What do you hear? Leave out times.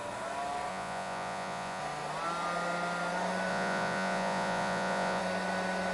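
Hair dryer's fan motor whirring steadily.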